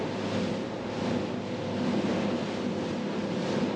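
Motorboat running at speed: a steady engine drone under the rush of water and spray from the hull and wake, with wind buffeting the microphone.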